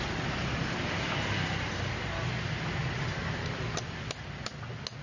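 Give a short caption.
Machete strokes chopping the husk of a young coconut.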